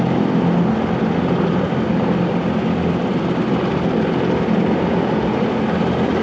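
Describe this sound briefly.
Helicopter turbine engine and rotors running on the ground at idle: a steady, loud mix of engine whine and rotor noise.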